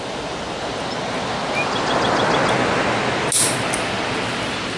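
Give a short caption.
Bonsai scissors snipping off the new candles of a Japanese black pine.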